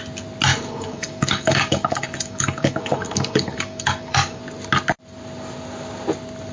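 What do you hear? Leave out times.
Metal spoon clinking and scraping against a ceramic plate while stirring a runny egg and sour-cream batter.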